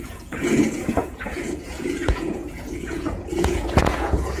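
Streams of milk squirting into a steel pail as a water buffalo is hand-milked. Two sharp knocks stand out, one about two seconds in and a louder one near the end.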